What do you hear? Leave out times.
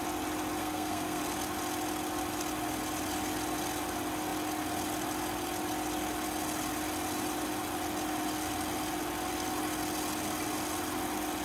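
Metal-cutting bandsaw running and sawing steadily through a solid round 304 stainless steel bar: an even, unchanging hum with two held tones over the hiss of the cut.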